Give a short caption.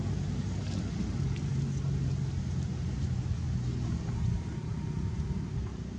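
Steady low rumble of road traffic with indistinct voices in the background.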